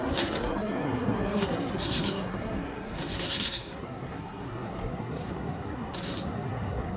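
Shells and gravel rattling in a perforated metal sand scoop as it is shaken to sift out the sand, in several short bursts, the longest a little over three seconds in, over a steady wash of surf.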